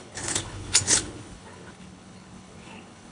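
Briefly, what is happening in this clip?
Scissors snipping through hair.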